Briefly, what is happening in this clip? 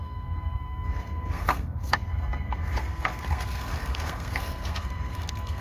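A 1/18-scale Panda Hobby Tetra K1 RC crawler's small electric drivetrain running with a steady thin whine as it crawls over dry leaves and twigs.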